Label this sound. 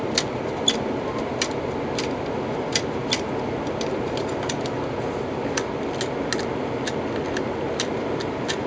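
toy remote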